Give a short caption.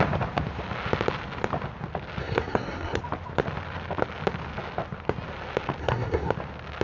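Fireworks display.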